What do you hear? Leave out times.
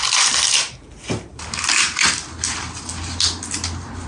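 Fresh corn being husked by hand: repeated dry ripping and rustling as the green husks are torn and pulled off the ears, with an occasional knock.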